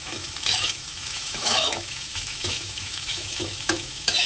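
A spatula scraping and tossing shredded cabbage, carrot, capsicum and egg around a kadai in several irregular strokes, over a steady sizzle of vegetables stir-frying in oil.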